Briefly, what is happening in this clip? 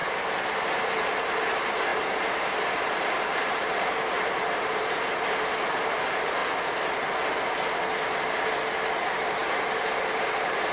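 Two DB Class 218 diesel-hydraulic locomotives running while standing, their engines and auxiliaries giving a loud, steady mechanical din while they are readied for service.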